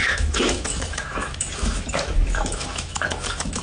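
Boston terrier puppies whimpering, a few short high cries, amid light scuffling.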